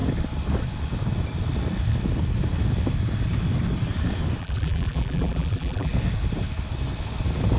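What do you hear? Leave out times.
Wind buffeting a small action-camera microphone: a steady low rumble, with a few faint knocks from hands and rope handling close by.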